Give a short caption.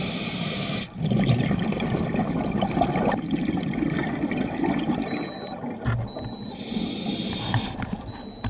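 Scuba diver's breathing underwater: the regulator's gurgling exhaust bubbles, muffled through the camera's waterproof housing.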